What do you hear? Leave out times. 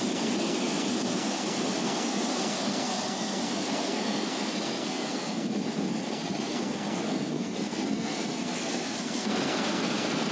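Heavy surf breaking and foaming over coastal rocks in a rough sea: a steady rush of white water, with wind buffeting the microphone.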